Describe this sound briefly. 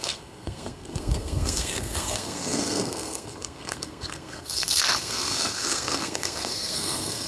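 Masking tape being peeled off the edges of a watercolour painting: faint tearing in several pulls.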